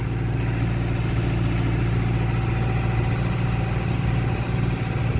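Tractor engine running steadily as the tractor drives along the road, heard from the driver's seat.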